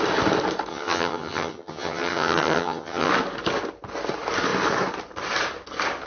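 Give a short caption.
Crisp fried pork cracklings being stirred in a plastic basin with a metal spoon to mix in salt: a rustling, scraping clatter of the pieces, coming in uneven strokes that rise and fall. It starts suddenly.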